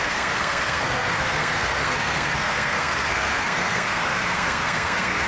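Rushing river water running over rocks and through shallow rapids: a steady hiss that fades in over the first half-second.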